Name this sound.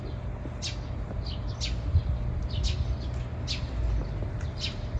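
bird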